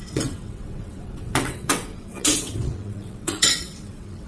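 About six sharp clicks and clinks, two of them in quick pairs, as a burner on a glass-top gas stove is lit.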